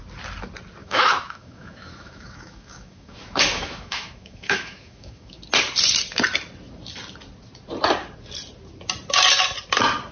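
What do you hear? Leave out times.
Hands handling clay charms and slime add-ins over a glass dish of slime.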